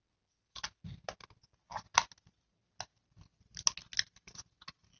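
Cardboard candy box being handled and opened by hand: irregular crinkles and small clicks as the flaps are worked and a cardboard insert is pulled out, starting about a second in.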